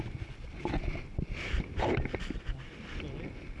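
Irregular knocks and clicks from gear being handled in a small wooden rowboat, with a short rustle about halfway and a louder knock about two seconds in.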